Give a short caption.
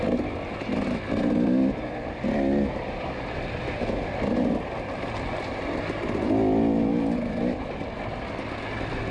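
Dirt bike engine revving up and down over and over as the throttle is opened and closed while riding an off-road race trail.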